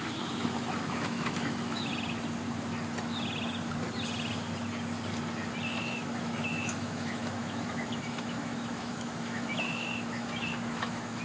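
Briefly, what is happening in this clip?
A duck calling faintly in short runs of quick calls, heard several times, over a steady low hum.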